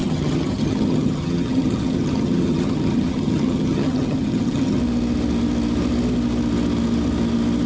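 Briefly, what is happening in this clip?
Honda CB650R's inline-four engine idling steadily just after a cold start, breathing through an aftermarket Orion Shorty exhaust.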